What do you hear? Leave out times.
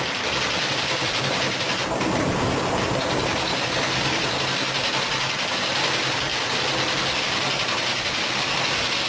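Rotary monoblock filling-and-capping machine for plastic oil jugs running steadily: a dense, even mechanical clatter and hiss.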